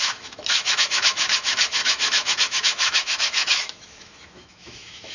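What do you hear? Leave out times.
60-grit sandpaper rubbed by hand in fast back-and-forth strokes over a wooden handsaw handle, stripping off the old lacquer. The strokes are rhythmic and scratchy.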